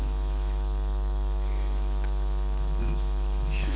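Steady electrical hum, a low buzz with an even stack of overtones, holding at a constant level.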